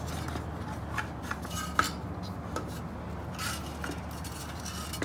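Scattered light clinks and knocks, about five over a few seconds, with a double knock near the end, as a Yamaha YFZ450's oil tank is worked loose and lifted out of the frame.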